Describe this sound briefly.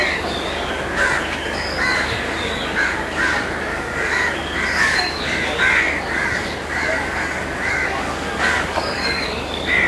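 A flock of birds calling, with short calls following one another without a break, over a steady low hum.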